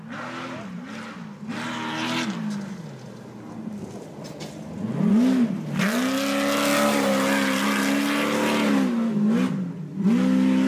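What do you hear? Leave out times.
Off-road race vehicles' engines revving hard as they blast past on a dirt desert course, the pitch rising and falling with each shift and throttle lift. Several go by in turn.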